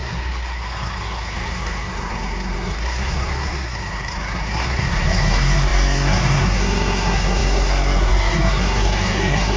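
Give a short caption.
Backhoe loader's diesel engine running and working its front bucket through loose soil, its pitch dropping and climbing again several times as the load changes.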